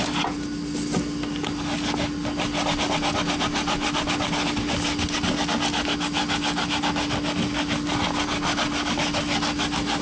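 A few handling knocks, then a leather knife sheath rubbed with fast, even back-and-forth strokes, several a second, from about one and a half seconds in.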